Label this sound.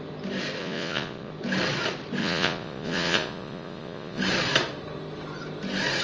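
sewing machine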